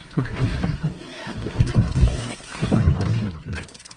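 Wind buffeting the microphone in uneven low gusts.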